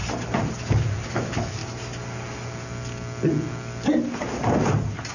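Karate one-step sparring exchange: sharp snaps of the cotton gi and thumps of feet on the floor, with a few short shouts, over a steady low hum. The loudest snap comes about three and a half seconds in.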